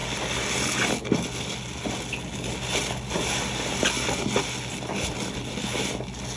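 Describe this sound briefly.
Soapy dish sponge being squeezed and worked, a wet squishing with many small crackles and pops of suds.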